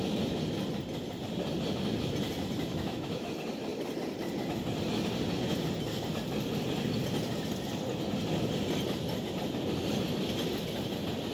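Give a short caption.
Union Pacific diesel locomotives, an SD70AH and a C45ACCTE, rumbling past at the head of a grain train.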